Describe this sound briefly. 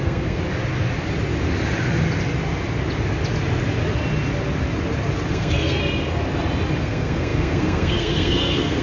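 Steady city street traffic, mostly a low rumble of engines, with a few short high-pitched beeps scattered through it.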